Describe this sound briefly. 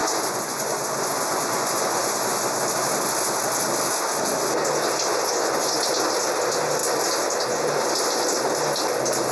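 Shower spray running.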